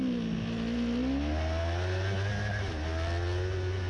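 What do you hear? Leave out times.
Engine of a small open-wheel race car, heard on board, revving up and falling back again and again as the car accelerates between cones and lifts off for the turns.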